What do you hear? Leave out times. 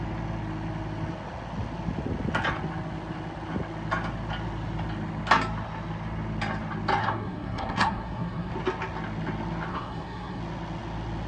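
JCB mini excavator's diesel engine running steadily while the boom and bucket are worked, with scattered metallic clanks and knocks from the arm and bucket.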